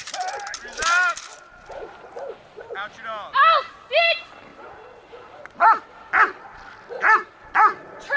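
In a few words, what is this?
dog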